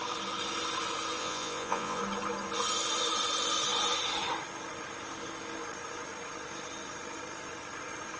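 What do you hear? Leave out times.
Steady machine-like hum.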